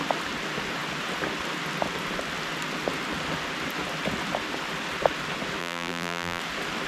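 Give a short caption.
Steady rain falling, an even hiss with scattered sharp ticks of individual drops striking close by.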